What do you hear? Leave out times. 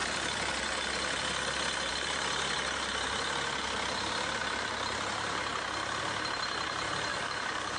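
A large engine idling steadily, with a regular low pulse.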